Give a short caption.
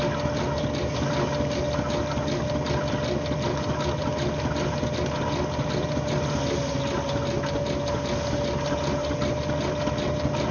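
A 1951 Ransomes threshing drum running under belt drive from a Burrell steam traction engine while being fed sheaves. It gives a steady, even hum with a fast, regular clatter of machinery beneath it.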